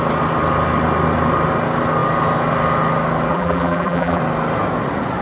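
A motor engine running steadily at constant speed, a hum of several even tones over a noisy bed; its lower tones drop away about four and a half seconds in.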